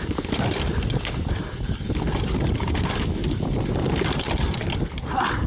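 Wind buffeting the microphone of a helmet-mounted camera on a downhill mountain bike at speed, with a steady low rumble and the bike clattering and rattling as it drops down concrete steps and rolls onto the road.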